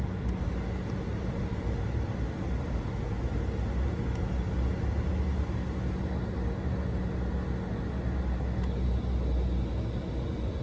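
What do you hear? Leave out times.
Cabin noise of an Embraer E175's twin GE CF34-8E turbofans at low taxi thrust, heard inside the cabin over the wing: a steady low hum with a faint high whine.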